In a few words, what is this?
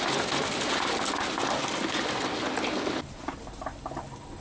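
mouse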